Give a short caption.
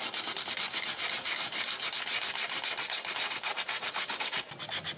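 Wire brush scrubbing loosened, bubbled paint off a metal model car body: quick back-and-forth scraping strokes that grow louder.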